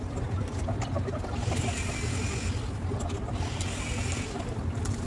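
Background room noise: a steady low hum, with a soft hiss that swells twice.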